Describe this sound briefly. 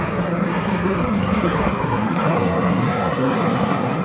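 Steady engine hum and road noise of a moving car, heard from inside its cabin.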